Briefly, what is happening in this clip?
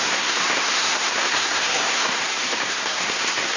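Heavy rain falling steadily on a tent, heard from inside.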